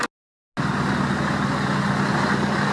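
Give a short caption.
Scania 5-series V8 truck engine running steadily at low revs.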